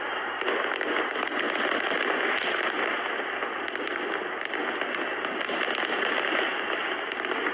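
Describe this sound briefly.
Fireworks popping and crackling, with many sharp cracks over a continuous rushing wash of noise and voices.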